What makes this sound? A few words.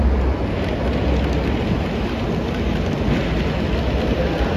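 background noise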